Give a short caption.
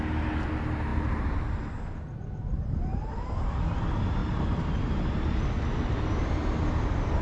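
A car being driven on city streets: steady road and tyre noise.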